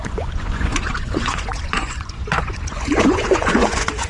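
Water splashing and sloshing close by in small irregular splashes, with a burst of gurgling near the end, as a small, freshly caught trout is handled in the water.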